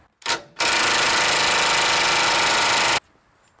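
Makita cordless impact wrench spinning up briefly, then hammering steadily on a rusted suspension nut for about two and a half seconds before stopping suddenly. The rust-seized nut does not break loose.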